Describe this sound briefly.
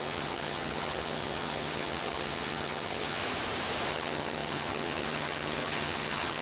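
Ocean surf breaking and washing on a sandy beach.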